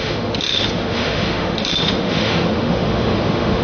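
Ratchet wrench on the crankshaft bolt clicking in two short bursts about a second apart, as the crank is turned to rotate the timing chain and sprockets.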